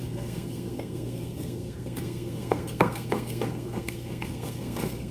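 Serrated bread knife sawing through a loaf of freshly baked quick bread on a plastic cutting board, with a few sharp clicks a little past halfway, over a steady low hum.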